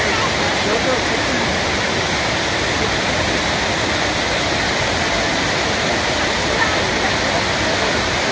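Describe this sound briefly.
Whitewater rapids of the Deschutes River.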